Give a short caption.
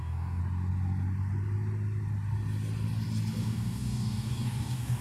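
Motor traffic passing close by on a highway.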